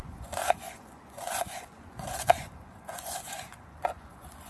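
Chef's knife slicing through an onion on a bamboo cutting board: about six unhurried cuts, a little under a second apart, each ending with a tap of the blade on the wood.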